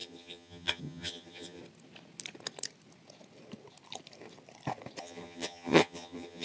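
Close-up biting and chewing of crumbly shortbread spread with chocolate cream: scattered soft crunches and wet mouth clicks, louder and more frequent in the second half.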